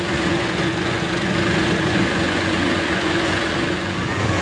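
Street traffic: car engines running in slow, congested traffic, with a steady hum under it.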